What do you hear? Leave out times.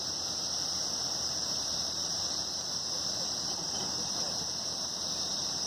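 River rushing over a rocky bed: a steady, unbroken rush of water with a constant high hiss above it.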